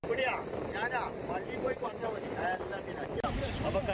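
Surf breaking over shoreline rocks and wind on the microphone, as a steady loud rush, under men talking. A piano tune fades out right at the start, followed by a brief gap before the live sound comes in.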